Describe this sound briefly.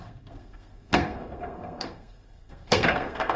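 Foosball table in play.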